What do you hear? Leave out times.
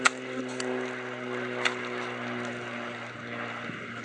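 Sharp, irregular cracks of radio-controlled model warships' CO2 cannons firing ball bearings at close range, about a dozen shots, over water and wind noise.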